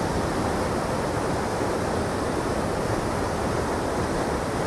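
River rapids: whitewater rushing steadily over and around boulders.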